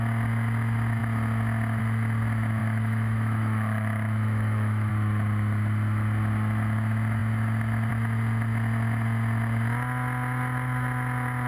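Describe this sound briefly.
RC model plane's motor and propeller, heard from a camera on board, running as a steady, loud whine.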